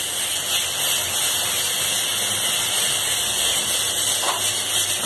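Cooking oil sizzling with a steady hiss in a pot on a gas burner, with a couple of soft knocks near the end.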